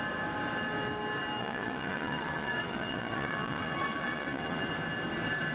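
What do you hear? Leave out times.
Amtrak passenger train approaching with a heavy rumble.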